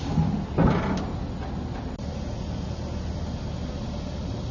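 Food sizzling on a barbecue grill, then the grill's metal lid is shut with a single thud a little under a second in. After that the sizzle is muffled to a low steady hiss under the closed lid.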